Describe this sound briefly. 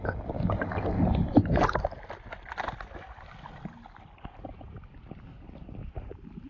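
Underwater sound picked up through a submerged camera housing.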